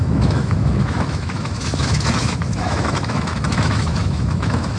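Nukeproof Mega full-suspension mountain bike riding down a wet, muddy trail, heard from a rider-mounted action camera: a steady rumble of tyres and suspension over rough ground, peppered with small clattering knocks from the bike. A louder burst of hiss about two seconds in.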